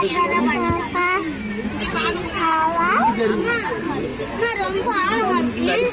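Children's voices talking and calling out, high-pitched and continuous.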